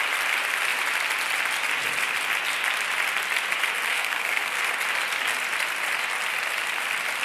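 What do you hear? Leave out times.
A large crowd applauding, dense and steady.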